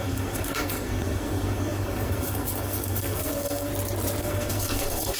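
Small metal hasp latch being handled and held against a wooden cage door: light rustling with a sharp click about a second in and a few clicks near the end, over a steady low hum.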